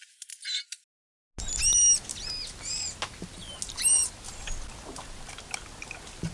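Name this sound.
manatee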